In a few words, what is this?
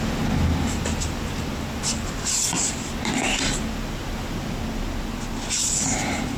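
playing cards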